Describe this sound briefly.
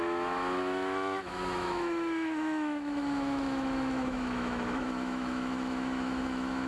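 Onboard sound of a 2010 Aprilia RSV4's V4 engine being ridden hard on a race track. Its pitch climbs under throttle and drops sharply several times at gear changes, and falls more slowly as the bike slows for corners.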